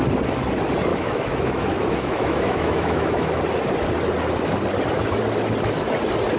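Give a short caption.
The Jaldhaka River rushing over boulders in shallow rapids: a steady, even roar of white water.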